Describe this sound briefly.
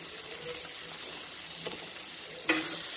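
Sausages sizzling on a barbecue grill: a steady hiss of frying fat with occasional sharp pops.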